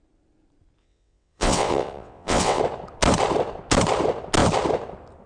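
Emperor Arms Mogul Ultra semi-automatic 12-gauge shotgun firing double-aught buckshot, five shots in quick succession starting about a second in, each shot followed by a short echoing tail.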